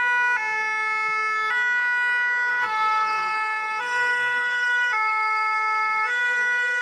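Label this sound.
fire engine siren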